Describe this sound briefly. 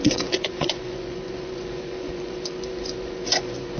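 Light clicks and clinks of metal electrode plates, wires and clips being handled, scattered and irregular.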